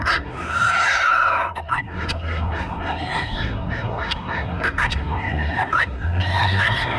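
Caged poultry calling: one long call about half a second in, then shorter calls and many sharp clicks, with more calls near the end.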